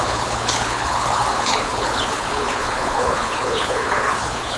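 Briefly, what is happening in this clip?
Wild birds calling: scattered short, high chirps and a lower, repeated short call, over a steady low hum.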